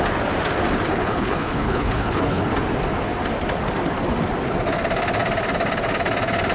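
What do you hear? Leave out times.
A 7¼ inch gauge miniature steam locomotive running steadily along the track, a continuous rumble and clatter of the engine and wheels on the rails.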